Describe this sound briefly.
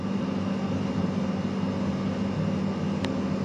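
Steady rushing hum of a room air conditioner running close by.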